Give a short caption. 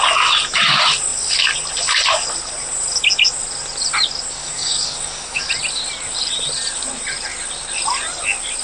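African elephant splashing water with its trunk in a shallow waterhole.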